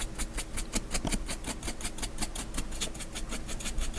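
Stiff paintbrush scrubbing back and forth over the edges of a plastic action-figure armor piece, dry brushing light paint onto raised edges: quick, faint scratchy strokes, several a second.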